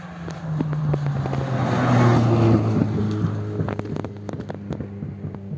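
Rally car passing at speed on a dirt road, its engine loudest about one and a half to two and a half seconds in, the pitch stepping down as it goes by. As it moves away the engine fades under a run of sharp crackles.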